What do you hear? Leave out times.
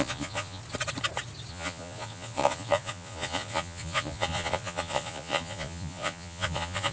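A large kitchen knife chopping boiled beef on a wooden cutting board.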